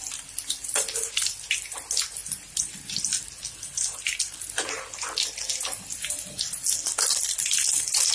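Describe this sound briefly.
Breaded egg fingers deep-frying in hot oil in a kadai: the oil sizzles with frequent sharp crackles and pops. A perforated steel skimmer stirs and turns them, scraping and clinking in the pan.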